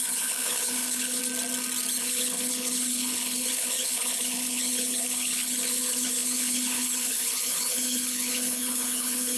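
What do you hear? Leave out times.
Laser marking machine engraving a logo into a black metal air-rifle chamber: a steady hum with a dense, high hissing buzz over it.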